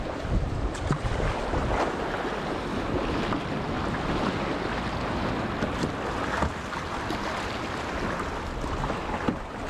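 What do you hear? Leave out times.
Kayak on moving river water: rushing and splashing water with irregular sharp splashes, and wind buffeting the microphone in a low rumble that swells now and then.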